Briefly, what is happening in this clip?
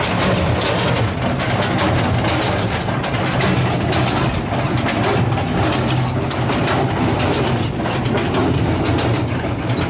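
Star TNB1060 small square baler running empty, with a continuous rapid mechanical clatter over a steady engine drone.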